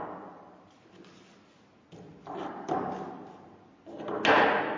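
Three knocks on a hollow wooden ramp, a couple of seconds apart, each ringing out for about a second, with lighter taps between, as cylinders and a thin wooden plank are set down at the top of the board.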